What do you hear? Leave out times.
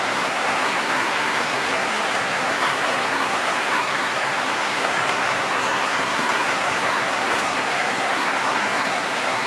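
Steady rush of flowing stream water.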